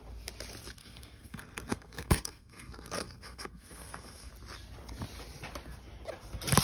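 Scissors and fingers working at a doll's cardboard-and-plastic packaging and its wire ties: scattered small clicks, snips and crinkles, with a louder click about a third of the way in and a cluster of louder ones near the end.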